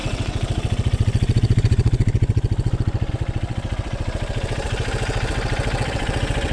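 Honda CRF230F air-cooled single-cylinder four-stroke engine idling with an even, fast beat, fitted with a new cam chain tensioner. It is a little louder for a couple of seconds about half a second in, then steady.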